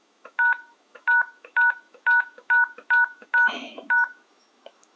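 Keypad tones of an ECG-900 GSM fixed wireless desk phone: eight short two-tone beeps, about one every half second, each one a key press as its menu is stepped through.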